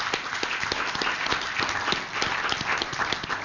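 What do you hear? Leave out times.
Applause from a room of people clapping, starting suddenly and holding at a steady level of many overlapping claps.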